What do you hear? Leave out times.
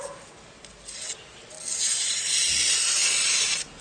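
A sharp handmade santoku kitchen knife slicing through a sheet of paper: a series of quick, crisp rasps, one per cut.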